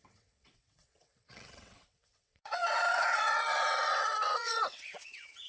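A rooster crows once: a single call about two seconds long that drops in pitch at the end.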